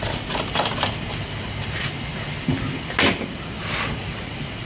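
Plastic air cleaner cover of an Echo HC150 hedge clipper being worked loose and pulled off the carburetor: a few light plastic clicks and knocks, the loudest a sharp click about three seconds in.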